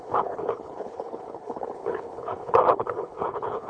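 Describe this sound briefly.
Muffled gurgling and bubbling of stream water heard underwater, with scattered knocks.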